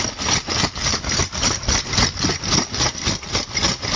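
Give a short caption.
A handful of metal crown bottle caps being shaken together, giving a steady, rapid rhythmic jingling rattle of metal on metal.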